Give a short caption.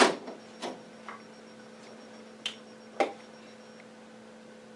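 A few light clicks and taps as a wooden bedroom door is handled, over a faint steady hum.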